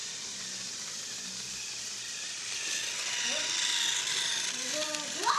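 Battery-powered toy train's motor and gears whirring, growing louder about halfway through as it runs along the track. Short voice-like calls come near the end.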